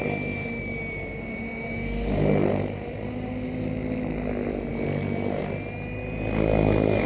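Align T-Rex 800 DFC Pro HV electric radio-controlled helicopter in flight: a steady rotor hum under a high, thin electric-motor whine. The sound swells twice, a couple of seconds in and near the end.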